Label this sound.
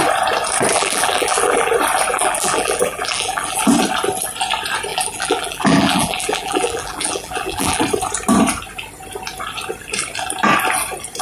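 stirring pan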